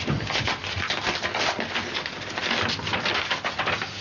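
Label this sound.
paper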